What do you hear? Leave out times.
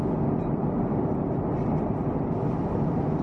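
Steady cabin drone of an Airbus A350-900 in cruise: engine and airflow noise.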